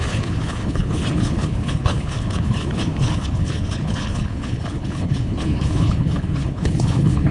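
A riding mule's hooves walking on soft arena dirt: faint, irregular thuds and scrapes over a low steady rumble.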